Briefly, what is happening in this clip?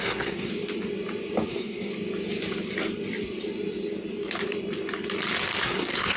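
Clear plastic freezer bag crinkling and rustling in irregular spells as grilled eggplant, peppers and tomatoes are packed into it, with a few sharp clicks.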